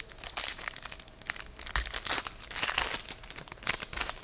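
Foil wrapper of a hockey card pack being torn open and crinkled by hand, in a series of crackly bursts that stop about four seconds in.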